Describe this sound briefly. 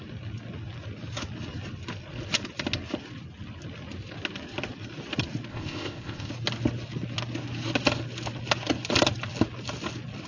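A package being handled and worked open by hand: irregular rustling, crinkling and tapping.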